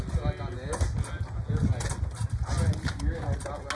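Spectators' voices chattering, then a metal baseball bat hitting a pitched ball near the end: a single sharp crack.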